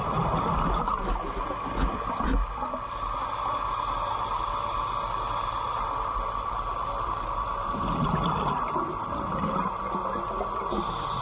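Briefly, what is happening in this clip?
Underwater sound picked up by a diver's camera: a scuba regulator's breathing.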